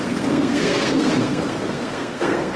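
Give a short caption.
A man speaking over a public-address system in a reverberant hall, his words blurred into a steady, muddy rumble by the echo.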